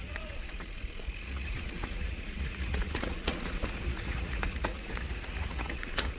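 Mountain bike rolling down a dirt singletrack: wind rumble on the helmet-camera microphone and tyre noise on dirt, with scattered sharp clicks and rattles from the bike over bumps.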